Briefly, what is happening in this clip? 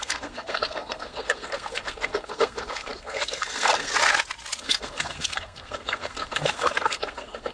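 Close-miked chewing of crispy fried chicken, with crunches and wet mouth clicks and smacks, played in reverse.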